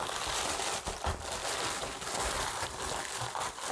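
Metallic anti-static bubble-wrap bag around a graphics card crinkling and rustling as hands handle it and work the card out, with a few sharper crackles.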